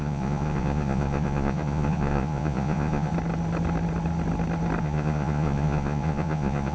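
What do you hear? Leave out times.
John Deere 9600 combine running steadily at working speed while its unloading auger pours soybeans into a grain trailer: a loud, even mechanical drone with a constant low hum that does not change in pace.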